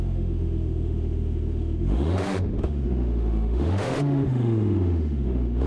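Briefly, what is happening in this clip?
Volvo S60R's turbocharged inline-five starting through its 3-inch catted downpipe and IPD 3-inch catback exhaust, heard at the tailpipes.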